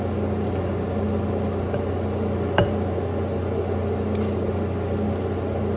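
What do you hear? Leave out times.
Steady electric hum of a kitchen oven running, under a few sharp metal clinks of tongs against a baking sheet and soft wet handling as marinated chicken thighs are laid out on the pan.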